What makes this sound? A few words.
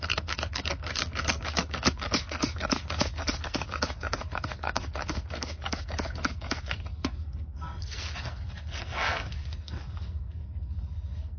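spray bottle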